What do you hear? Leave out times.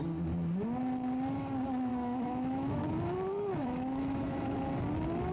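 Car engine driving in traffic. After a steady opening tone, the pitch climbs and drops back several times as the car accelerates through the gears.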